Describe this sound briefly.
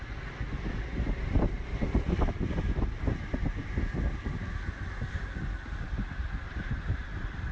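Motorbike engine running on the move, with heavy wind buffeting on the microphone.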